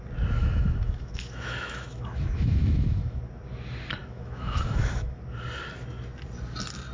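Handling noise from a crankbait wrapped in mesh being fitted with small metal clips: soft rustles about once a second with a few light clicks.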